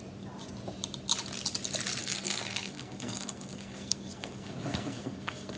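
A crunchy cookie being bitten and chewed close to the microphone: a run of short, crisp crackles over a steady low hum.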